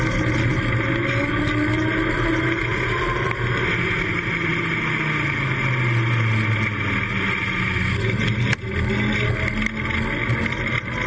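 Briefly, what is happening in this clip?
Wind rushing over the camera microphone and bicycle tyres rolling on tarmac during a fast downhill ride. A hum rises and falls in pitch throughout.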